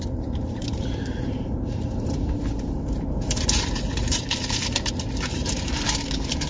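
Food packaging crinkling and rustling in runs of quick crackles, busiest from about halfway through, over the steady low hum of a car's engine idling.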